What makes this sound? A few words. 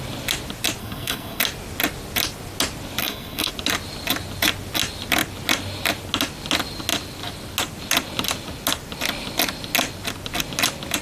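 blade scraping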